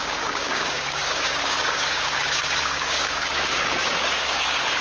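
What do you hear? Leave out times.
Water rushing and trickling along a sailing catamaran's hulls as it moves slowly through a calm sea, with a low steady hum underneath.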